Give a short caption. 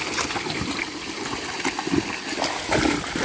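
Wet mud and water squelching and trickling as a wooden plough is dragged through a flooded paddy terrace by a yoked pair of draught animals, with a few soft knocks.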